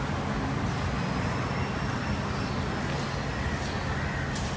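Steady vehicle engine rumble with road noise.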